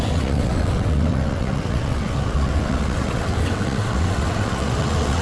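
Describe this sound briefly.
Street traffic: a low, steady engine rumble from passing vehicles, a car and a heavy truck among them.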